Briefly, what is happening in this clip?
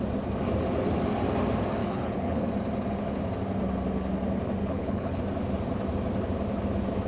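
A 2009 NABI 40-SFW transit bus's Caterpillar C13 ACERT diesel and ZF Ecomat 6HP594C automatic transmission, heard from on board.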